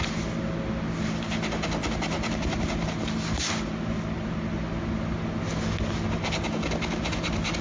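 A coin scraping the coating off a paper scratch-off lottery ticket in quick, short strokes. The scratching pauses in the middle, and there is a single sharp click a little past halfway, over a faint steady low hum.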